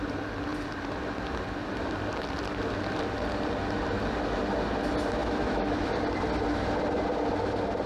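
Qube diesel locomotive approaching and passing through the station at the head of a train, its engine running steadily and growing louder as it nears.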